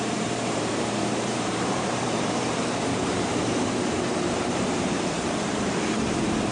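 Steady rushing background noise with a faint low hum, unchanging throughout, like machinery or ventilation air in a large room.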